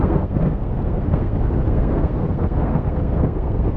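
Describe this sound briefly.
Airflow buffeting the camera's microphone in paraglider flight: a loud, continuous, gusty rush of wind noise.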